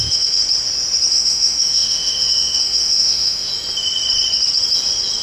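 Rainforest insect chorus: a steady high-pitched drone, with shorter, lower trills from other insects coming and going every second or so.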